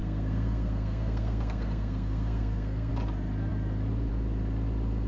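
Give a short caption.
Diesel earthmoving machine's engine running steadily.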